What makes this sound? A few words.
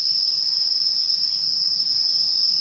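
insects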